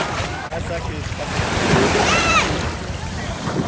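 Sea water washing in small waves at a sandy shore, a steady rush, with wind on the microphone and a distant voice briefly about two seconds in.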